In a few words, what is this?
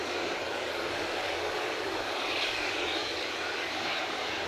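jet airliner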